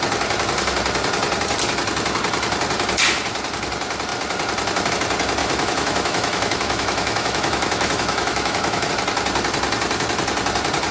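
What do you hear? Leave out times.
CNY E900 computerized embroidery machine stitching at speed: a steady, rapid clatter of needle strokes.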